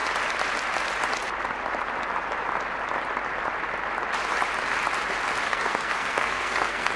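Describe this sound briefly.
Large cinema audience giving a standing ovation: dense, continuous applause from hundreds of people clapping, holding steady without a break.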